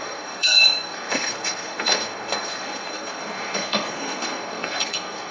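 A utensil strikes a plate once with a short clinking ring, then lighter clicks and scrapes follow while food is served onto it.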